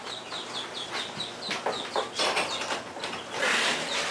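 Chickens clucking and peeping: a steady run of short high chirps, several a second, with louder clucks between them. About three and a half seconds in comes a loud burst of noise as a door is pushed open.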